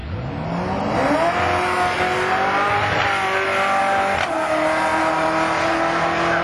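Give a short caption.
Vortech S-Trim supercharged Ford Mustang launching at full throttle down a drag strip.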